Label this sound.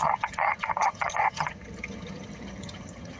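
frog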